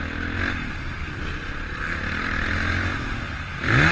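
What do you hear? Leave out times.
Honda CRF450 motocross bike's single-cylinder four-stroke engine, heard from on board, revving up and backing off again and again as it is ridden hard around a dirt track. Three sharp knocks are spread through.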